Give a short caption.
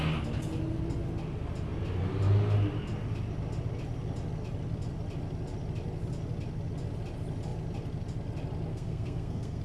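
Isuzu Erga Mio city bus's diesel engine running at low speed, heard from inside the cabin.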